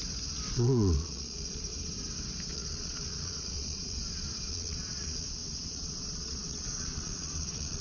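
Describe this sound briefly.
Steady, high-pitched insect chorus.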